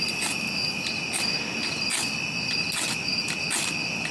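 Repeated scrapes of a knife striking a ferrocerium fire steel rod to throw sparks onto tinder: about six quick, sharp scrapes a little under a second apart. Crickets chirp steadily underneath.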